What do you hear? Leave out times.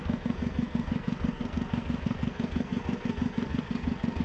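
A small fishing boat's engine running steadily, a rapid, even low thudding.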